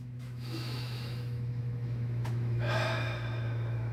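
A man taking a deep breath: a long inhale starting about half a second in, then a long exhale near the end, over a steady low hum.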